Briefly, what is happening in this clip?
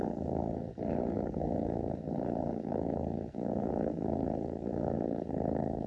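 Domestic kitten purring, a steady low purr that pulses in an even rhythm.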